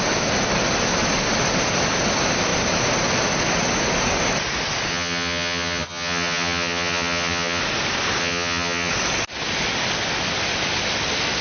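Steady, loud rush of muddy floodwater pouring over a submerged bed dam. The sound changes about four and a half seconds in and drops out for an instant twice, around five and a half and nine and a half seconds in.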